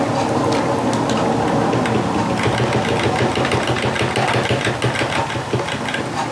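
Rapid run of small clicks from a computer mouse's scroll wheel as a document is scrolled down, densest in the middle, over a low steady hum.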